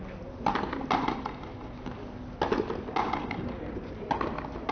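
Frontenis rally: the rubber ball cracking off strung rackets and smacking against the fronton wall, six sharp hits that come in pairs about half a second apart.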